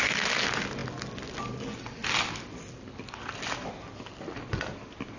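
A person biting into a torta on a toasted bread roll: a loud crunchy bite right at the start, then chewing, with smaller crunches about two and three and a half seconds in.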